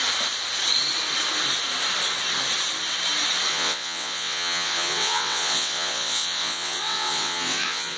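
Steady rush and splash of falling water from an exhibit waterfall, with people's voices talking over it in the second half.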